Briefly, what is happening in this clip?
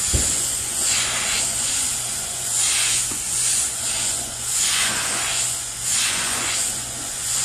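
Airbrush hissing as compressed air sprays paint onto a T-shirt, the hiss swelling and easing as the trigger is worked.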